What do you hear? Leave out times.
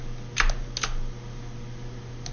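Scattered clicks of a computer keyboard and mouse, about six at irregular intervals, over a steady low hum.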